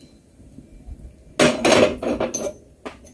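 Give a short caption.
Cast-iron wood-stove hob rings clanking as they are lifted off and set back with a lifter hook: several separate bursts of metal clanks.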